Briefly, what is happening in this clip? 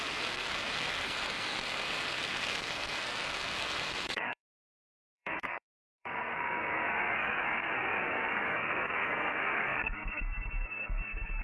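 Shortwave receiver audio from a software-defined radio.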